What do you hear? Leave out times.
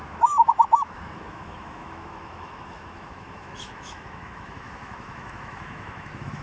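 Zebra dove cooing.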